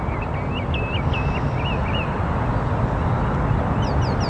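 Birds singing over a steady low outdoor rumble: a twittering warble in the first two seconds, then a quick run of short falling chirps, about four a second, near the end.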